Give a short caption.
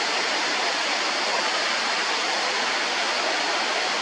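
Steady, unbroken rush of a tall mountain waterfall spilling down a rock face in long cascades.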